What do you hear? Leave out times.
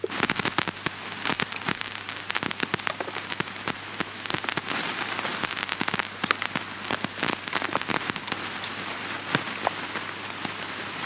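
Rain falling on river water and wet wooden planks, a steady dense patter of drops.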